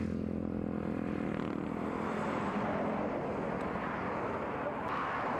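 A motor vehicle running close by on the road: a steady engine hum that gives way after a second or two to a rushing noise of tyres and air.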